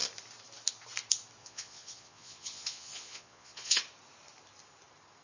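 Foil trading-card pack being opened and handled: a run of short, sharp crinkles of the wrapper, the loudest about three and a half seconds in, then quiet.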